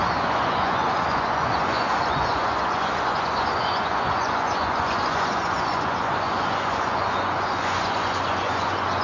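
Steady outdoor hiss in a spring forest, with faint bird chirps now and then.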